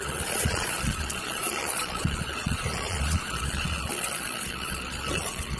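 Wind buffeting the microphone in uneven low gusts and thumps over a faint steady hiss.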